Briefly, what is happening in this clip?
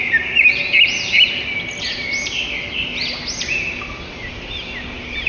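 Small birds chirping and twittering in quick runs of short rising-and-falling calls, with two bursts of calls, over a faint steady hum.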